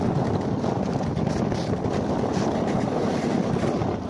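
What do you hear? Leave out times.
A sled sliding down a packed snow trail: a steady scraping hiss of the sled on the snow, mixed with wind rushing over the microphone.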